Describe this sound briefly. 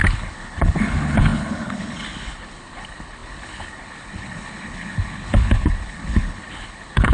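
A scuba diver breathing through a regulator, heard underwater through the camera housing.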